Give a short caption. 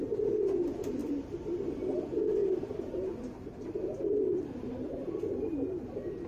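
Domestic pigeons cooing.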